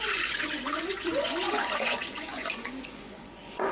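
Water poured from a glass pitcher into a large ceramic bowl, splashing and gurgling for about three seconds before it tails off. Near the end, a single sharp knock as the glass pitcher is set down on the wooden counter.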